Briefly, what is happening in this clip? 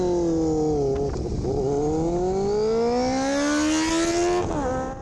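Motorcycle engine accelerating under hard throttle.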